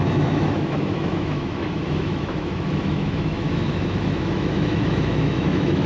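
2016 Western Star semi truck's diesel engine heard from inside the cab, running steadily as the truck pulls through a lot at low speed and growing louder near the end.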